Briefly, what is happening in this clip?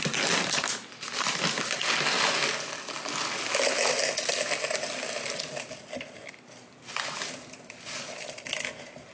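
A clear plastic zip bag crinkling as chunky potting mix is poured and shaken out of it into a plastic pot, with gritty rattling of the mix.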